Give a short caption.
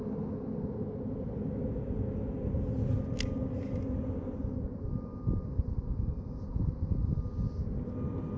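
A steady low rumble with a wavering engine-like drone, typical of a motorboat running on open water, mixed with wind on the microphone and a few light clicks.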